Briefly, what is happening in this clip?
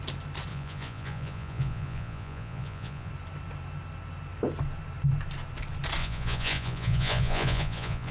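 A trading-card pack wrapper being torn open and the cards handled.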